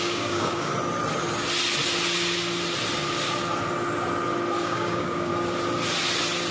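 Hydraulic metal sawdust briquetting press running: a steady machine hum with a constant whine, and two longer surges of hiss, about one and a half seconds in and again about five and a half seconds in.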